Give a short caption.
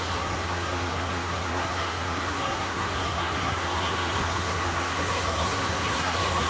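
Meter-gauge diesel-electric locomotive running with a steady low hum as it hauls a passenger train, growing steadily louder as it approaches and draws past, with the carriages rolling by on the rails.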